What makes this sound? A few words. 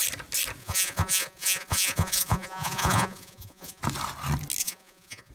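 ratchet wrench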